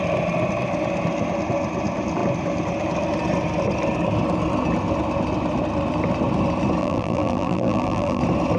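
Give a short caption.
Cast-iron meat grinder with a large flywheel running steadily, a continuous mechanical whir of the turning auger, with a few sharp clicks.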